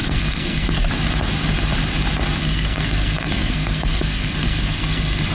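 A steady low hum and hiss with scattered irregular clicks, the background noise of an old film soundtrack.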